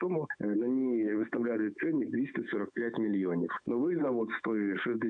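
A man speaking over a telephone line, his voice thin and cut off in the highs.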